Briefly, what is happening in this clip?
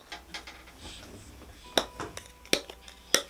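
Utensils and dishes clinking: a few sharp clinks spaced out, the first leaving a brief ringing note.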